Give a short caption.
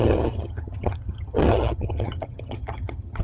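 Close-miked eating of milk-soaked fried dough sticks (youtiao): wet biting and chewing with small crunches, and several longer slurps as pieces are sucked in.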